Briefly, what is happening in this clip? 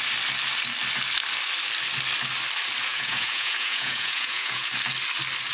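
Chicken pieces with tomato and spices sizzling in a pot, stirred with a silicone spatula: a steady frying hiss.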